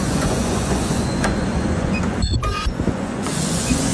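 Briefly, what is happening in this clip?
Hikari pneumatic elastic-joining sewing machine running an automatic cycle.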